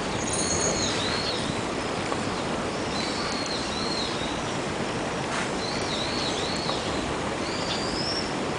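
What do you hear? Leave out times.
Small birds chirping.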